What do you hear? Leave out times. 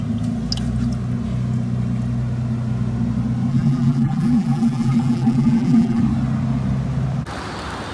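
A car engine idling close by.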